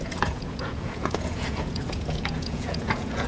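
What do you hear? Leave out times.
A dog chewing a frozen raw pig's foot, with irregular sharp cracks and clicks of its teeth on the frozen meat and bone.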